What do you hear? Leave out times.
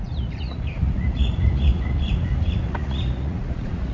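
Birds chirping in the trees.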